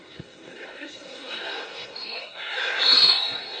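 Men's voices calling out during a football match, with one loud shout about three seconds in.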